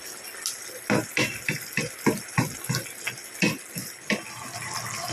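Wooden spatula knocking and scraping against a nonstick wok while pork and onions are stirred in sauce: about a dozen irregular taps, roughly three a second, starting about a second in and stopping just past the middle.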